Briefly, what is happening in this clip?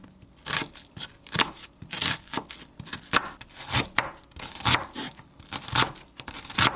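Chef's knife chopping potato and onion on a wooden cutting board: quick series of sharp knocks of the blade on the board.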